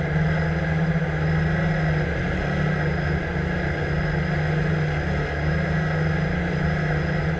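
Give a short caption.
Quadcopter drone's electric motors and propellers whirring steadily, as heard by its onboard camera in flight.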